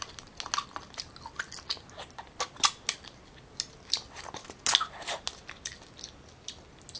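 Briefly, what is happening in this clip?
Close-up chewing and biting of butter-garlic stir-fried sea snail meat (spotted babylon and ốc tỏi snails).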